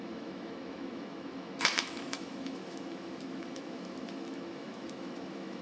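TIG welder arc struck about one and a half seconds in with a sharp crackle, then burning steadily while a touch-up bead is run over pits in a drive-axle U-joint's seal surface. A steady low hum runs underneath.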